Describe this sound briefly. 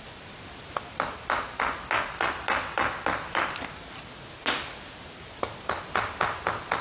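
Wooden mallet driving a carving chisel into a log.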